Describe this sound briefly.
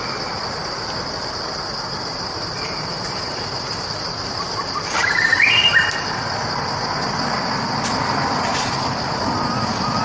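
Forest insects.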